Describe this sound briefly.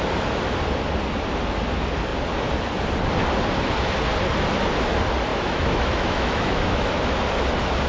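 The churning wake of a large cruise ship, a steady rush of foaming water, mixed with wind buffeting the microphone as a low rumble.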